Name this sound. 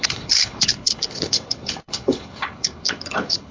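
desk noise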